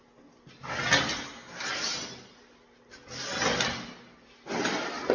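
Welding arc crackling in four short bursts of about a second each, starting about a second in: tack welds joining a small hooked piece of horseshoe nail onto a steel horseshoe buckle.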